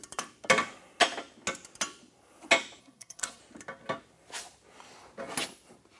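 Ratchet wrench clicking in short, uneven strokes, about nine sharp metallic clicks, as the nut on a golf cart's secondary clutch is tightened.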